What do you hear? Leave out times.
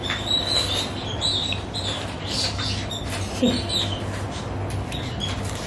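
Fingers mixing rice and mashed potato on a plate: soft wet squishing and many small clicks.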